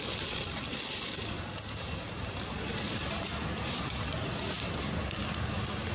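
Outdoor ambience: a steady low rumble with several bursts of high hiss, the loudest about half a second in, a few light clicks, and one short high chirp about one and a half seconds in.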